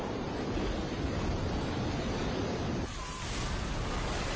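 Loud, continuous rushing noise with a deep low end from a giant underwater explosion's water column. About two and a half seconds in it changes abruptly to the rush of a large wave surging onto a beach.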